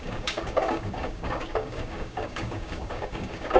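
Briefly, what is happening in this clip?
Bosch Exclusiv Maxx Comfort WFR160A front-loading washing machine in its wash phase.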